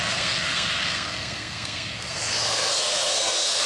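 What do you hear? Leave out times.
Twin turboprop engines of Cal Fire S-2T air tankers.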